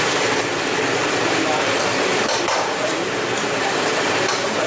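King crab legs sizzling in a frying pan of garlic butter while being tossed with a spatula and tongs. A few sharp clicks of the utensils against the pan and shells stand out, two about two and a half seconds in and one near the end.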